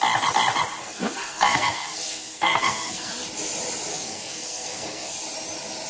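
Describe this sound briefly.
Central vacuum hose nozzle running with a steady suction hiss as a cat rubs his fur against it.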